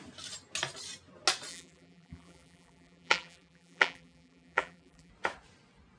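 A few knocks and clinks as a dish is set aside, then a chef's knife slicing through a ball of mozzarella. From about three seconds in, the blade taps the cutting board with sharp knocks roughly every three-quarters of a second.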